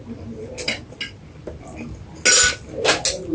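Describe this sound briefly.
Eating sounds from someone eating rice and dried fish by hand off a ceramic plate. It is mostly quiet.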